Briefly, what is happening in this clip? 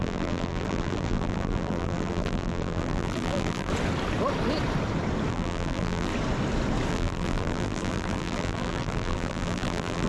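Steady wind blowing over the microphone, with the wash of small waves at the shore swelling a few times.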